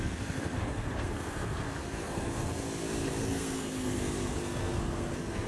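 Small piston engine and propeller of a Spoonbill UAV running with a buzzing tone that shifts in pitch about halfway through, over a steady low rumble.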